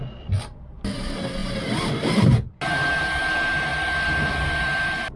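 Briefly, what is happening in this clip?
A power tool running in two short bursts that start and stop abruptly.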